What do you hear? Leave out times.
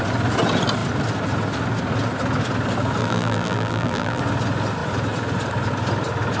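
New Holland tractor's diesel engine running steadily.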